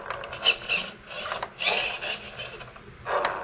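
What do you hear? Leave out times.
Redcat Ascent RC rock crawler creeping over rocks: irregular scrapes, clicks and knocks of tyres and chassis on stone.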